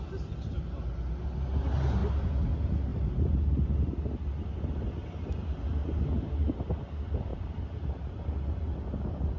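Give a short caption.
Road noise of a moving car, heard from the vehicle: a steady low rumble with wind buffeting the microphone.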